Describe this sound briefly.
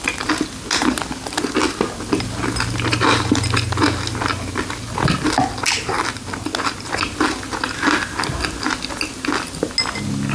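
Close-up biting and chewing of a waffle topped with whipped cream and raspberries: crisp crunching and mouth sounds.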